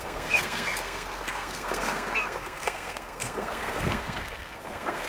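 Small waves washing up and drawing back over a pebble beach, a rushing hiss that swells and eases.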